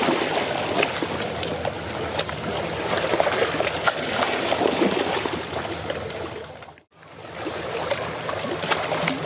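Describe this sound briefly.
Water splashing and washing, a steady rush with small irregular splashes.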